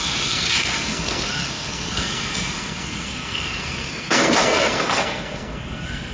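Tamiya TT-02 electric RC touring cars' motors whining faintly, rising and falling in pitch as the cars drive. About two-thirds of the way in comes a sudden loud rush of noise that fades over about a second.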